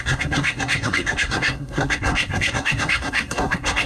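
A coin scratching the latex coating off a paper scratchcard in quick, rhythmic back-and-forth strokes, with a brief pause about two seconds in.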